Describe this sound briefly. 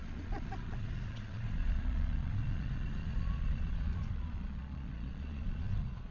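Troller T4 jeep's engine working under load as the truck crawls up a deep eroded rut, its revs swelling and easing.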